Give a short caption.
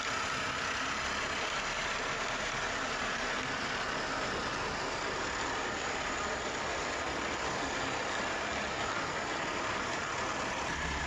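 O scale model steam locomotive, a scratch-built Burlington T2 Mallet, running along the track under power: a steady whirring of its motor and gearing with the wheels rolling on the rails and a few faint clicks.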